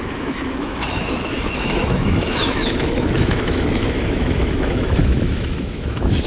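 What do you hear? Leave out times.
Electric mountain bike ridden over a dirt trail: wind buffeting the microphone over the tyres' rumble, with frequent sharp knocks and rattles from the bike over rough ground.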